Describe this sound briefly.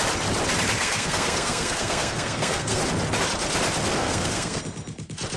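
Dense automatic gunfire, many guns firing at once in a continuous fusillade.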